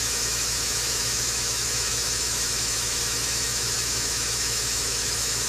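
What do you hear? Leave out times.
Cordless drill with a small bit boring through the solid plastic of a fence tester's ground-probe handle. Two sharp clicks come first.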